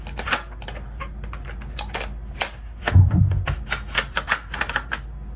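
Metal parts of a Benelli M4 shotgun being handled and fitted together during reassembly: a quick, irregular run of metallic clicks and clacks, with a duller knock about three seconds in.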